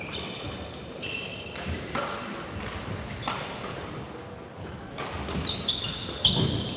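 Court shoes squeaking on the badminton court floor as players move and set their feet, with scattered sharp taps and thuds. The squeaks cluster about a second in and again near the end.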